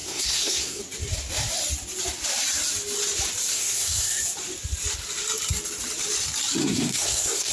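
Dry fallen leaves rustling and crackling as they are scooped up and handled, with scattered soft low bumps.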